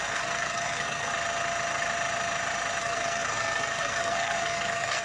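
New Holland T610S tractor engine running steadily. About five seconds in there is a sharp click, after which the engine is a little quieter.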